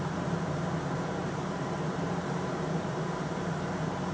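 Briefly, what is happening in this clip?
Steady machine hum of room equipment, with several fixed tones and no change in level.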